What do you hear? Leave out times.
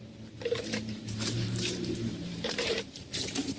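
Water poured from a plastic dipper splashing and pattering into the plastic liner of an old refrigerator shell as it is rinsed out, in irregular splashes.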